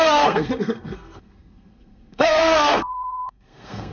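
Two loud, drawn-out yells with a wavering pitch, about two seconds apart, followed by a steady half-second beep tone that cuts off sharply.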